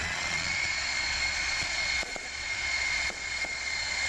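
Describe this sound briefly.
Jet engine of a jet-powered semi truck spooling up.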